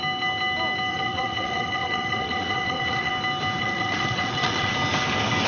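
Level crossing warning bell ringing with a steady pulse as a steam locomotive approaches. The locomotive's rumble and wheel noise on the rails grow louder and drown out the bell near the end, as it reaches the crossing.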